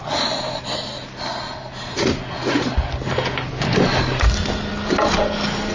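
A woman's faint, nervous breathing and gasps. A few light knocks and a low steady hum lie underneath; the hum steps up in pitch about four and a half seconds in.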